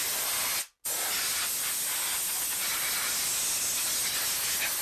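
A steady, even hiss, strongest in the high range, with no tones or knocks in it. It drops out to dead silence twice, briefly, about a second in and again near the end.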